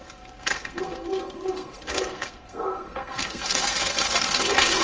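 Plastic bags crinkling as small zip-lock bags of diamond painting drills are handled and set down, with a few light clicks in the first half and steadier crinkling from a little past the middle.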